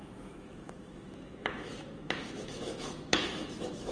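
Chalk writing on a blackboard: a few sharp taps as the chalk meets the board, starting a little under one and a half seconds in, then scratching strokes as the letters are written.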